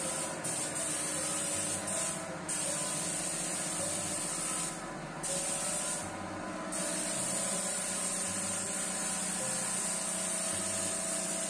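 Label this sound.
spray gun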